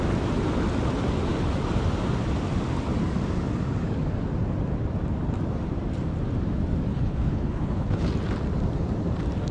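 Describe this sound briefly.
Ocean surf breaking and washing over rocks: a steady rush of seawater.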